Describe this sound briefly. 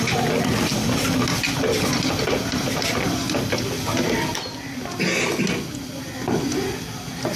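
Indistinct background voices over a steady low hum, with frequent light clicks and knocks.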